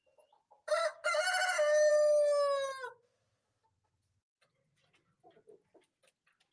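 A rooster crows once, about half a second in: a loud call lasting a little over two seconds that ends in a long held note dropping slightly at the close.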